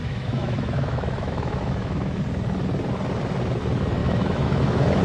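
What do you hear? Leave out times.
Helicopter flying.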